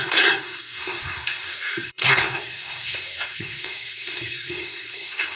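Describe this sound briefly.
Metal slotted spoon and steel cookware clinking and knocking as fried shakarpare are handled and served.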